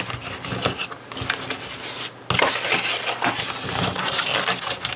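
A kraft cardboard gift box being handled and folded on a craft mat: light rustling and scraping of card, with a few sharp clicks and taps from about halfway through.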